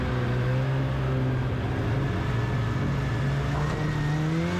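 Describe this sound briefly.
1979 Scorpion Whip snowmobile's Cuyuna 440 two-stroke engine running under way, heard from the sled itself.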